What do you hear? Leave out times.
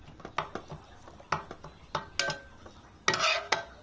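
Slotted turner chopping and stirring lean ground meat in an electric skillet.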